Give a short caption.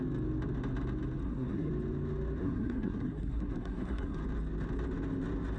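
Camaro race car's engine heard from inside its stripped, caged cabin at racing speed, its pitch climbing under acceleration and falling away as the driver lifts and brakes, over steady road and wind noise.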